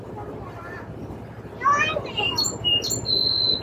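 A songbird singing in the second half: a few short high whistled notes, then one steady held whistle near the end.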